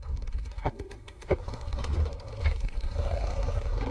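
Mountain bike clattering over a rocky singletrack descent, with frequent sharp knocks and rattles from the bike and wheels. Wind rumbles on the camera microphone underneath.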